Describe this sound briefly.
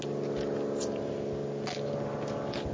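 Pruning shears snipping broccoli stems: a series of short, sharp clicks at uneven intervals, over a faint steady low hum.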